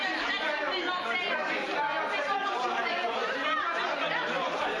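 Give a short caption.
Several people talking at once, their voices overlapping into a steady chatter in a large hall.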